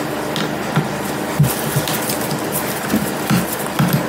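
Several faint clicks and taps of a screwdriver and gloved hands on a laptop's plastic bottom cover. The sharpest come about one and a half seconds in and again near the end, as the screwdriver goes to a hinge screw.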